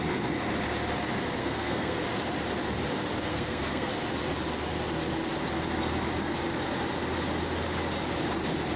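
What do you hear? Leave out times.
A grain thresher running steadily under load: a loud, continuous mechanical din from its drum and fan, with a pulsing low hum, as chopped straw is blown out through its delivery pipe.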